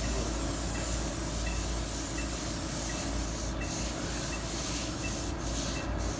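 Paint spray gun hissing steadily as it coats the siding, then cutting in and out repeatedly in the second half as the trigger is worked, with a faint regular tick about every two-thirds of a second. Under it, a paint roller rubs along the wall.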